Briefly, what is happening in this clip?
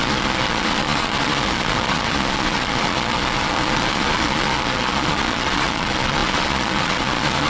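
Steady background hiss of room noise.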